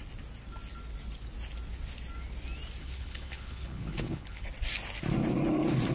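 Dogs vocalising at each other over a dug hole: a short growl about two-thirds of the way in, then a brief whine that falls in pitch near the end.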